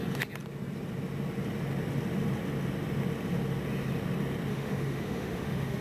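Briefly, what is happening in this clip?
Cockpit noise of a Piper PA-31 Navajo Chieftain's twin piston engines and propellers during the landing roll-out, a steady heavy hum that gradually eases.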